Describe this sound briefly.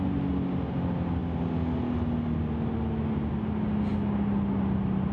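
Nissan 370Z's V6 engine, heard from inside the cabin, accelerating through the gears.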